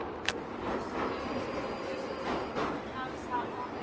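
Running noise inside a subway train carriage: a steady rumble and rattle, with a sharp click about half a second in and two brief high squeals.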